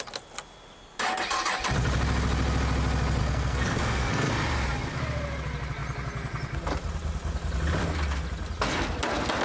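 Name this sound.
ATV engine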